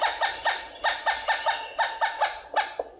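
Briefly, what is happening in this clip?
Pileated woodpecker giving its laughing call.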